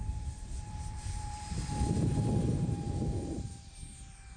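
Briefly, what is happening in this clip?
Twin 50 mm electric ducted fans of an RC Boeing 737 model running with a steady high whine during the takeoff.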